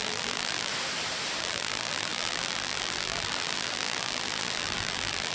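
Steady, unbroken rushing hiss of flowing water, with faint voices beneath it.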